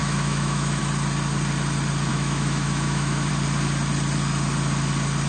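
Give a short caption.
Portable band sawmill running steadily, its blade cutting lengthwise through a log.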